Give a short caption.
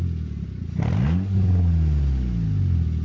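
2002 Honda Civic LX's 1.7-litre four-cylinder engine with no muffler, its exhaust loud and raw at the tailpipe.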